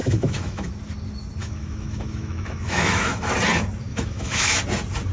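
Marking out on a flat sheet with a framing square and pencil: three short scratching strokes about three to five seconds in, over a low steady hum.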